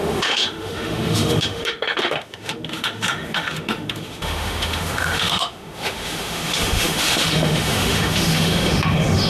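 Sharp metal clinks and knocks as the steel rocker cover is fitted back onto the Lister FR2 diesel engine's cylinder head and handled, over a low steady rumble.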